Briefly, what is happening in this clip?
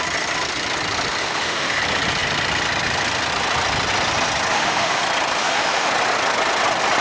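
Horse-drawn reaper cutting standing corn: the continuous clatter of its cutter bar and gearing, growing steadily louder as it comes near.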